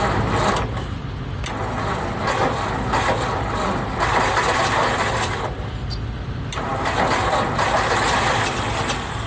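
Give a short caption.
A 1956 Ford tractor's six-volt four-cylinder engine is cold started without starting fluid.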